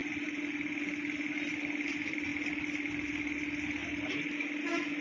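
A machine running steadily in the background, a constant unchanging hum like an idling engine or motor. A few light ticks come near the end.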